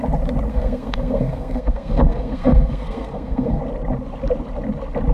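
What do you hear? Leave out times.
Choppy sea water lapping and slapping against a fishing kayak's hull, with wind buffeting the microphone and scattered small knocks.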